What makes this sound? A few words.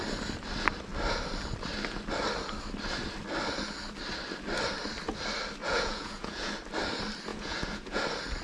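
skis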